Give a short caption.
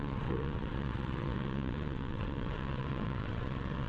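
A heavy dump truck's diesel engine running steadily under load as the hydraulic hoist tips the bed, with its load of sand sliding and pouring out the back.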